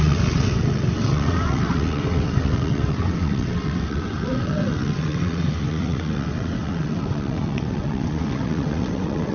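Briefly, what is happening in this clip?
Outdoor background of a steady engine rumble, as of passing motor traffic, swelling and fading several times, with indistinct voices mixed in.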